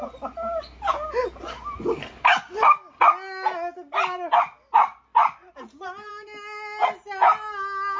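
Small white curly-coated dog barking in a quick series of short calls, about two or three a second, set off by its owner's singing.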